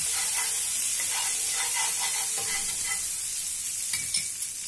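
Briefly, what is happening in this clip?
Butter melting and sizzling in a hot non-stick frying pan, a steel spoon scraping and stirring it around the pan in short strokes.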